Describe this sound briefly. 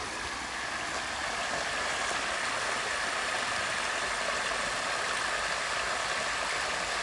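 Swimming pool being drained through a hose.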